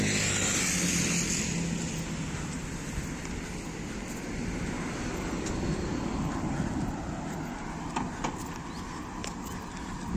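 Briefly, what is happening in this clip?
Road traffic.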